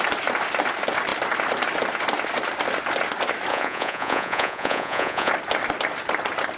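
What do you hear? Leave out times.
Audience applause: many people clapping at once. It starts suddenly and keeps up steadily.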